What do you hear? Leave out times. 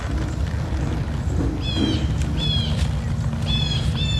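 Birds chirping in short, repeated calls over a low outdoor rumble, with a mule's hooves stepping on soft dirt.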